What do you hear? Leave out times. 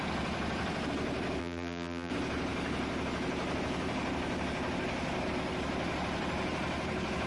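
Water-cooled 12 HP single-cylinder stationary diesel engine running steadily under load, driving a No. 8 rice huller through a flat belt, with the huller husking paddy.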